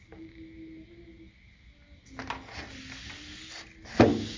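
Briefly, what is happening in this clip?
Blind slats clacking and knocking against each other, with rubbing, as a microfibre dust mitt is wiped along them.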